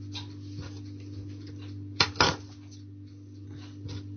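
Two sharp clicks about two seconds in, a fraction of a second apart, typical of a knife knocking against a marble countertop. A steady low electrical hum runs underneath.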